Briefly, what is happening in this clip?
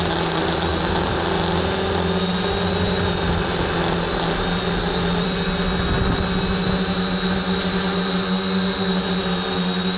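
Electric motors and propellers of a camera-carrying RC drone, heard from on board: a steady hum with a high, constant whine.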